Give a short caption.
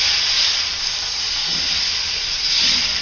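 Steady sizzling hiss of dosa batter cooking on a hot tawa while it is spread in a spiral with a steel ladle.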